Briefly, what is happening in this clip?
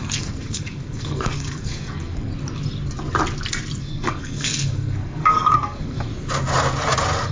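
Hands kneading a large mass of bread dough in a metal basin and wetting themselves in a plastic basin of water, with soft slapping, squelching and splashing strokes.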